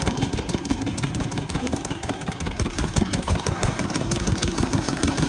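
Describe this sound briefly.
Small stationary diesel engine of an irrigation pump set running steadily, with a regular firing beat.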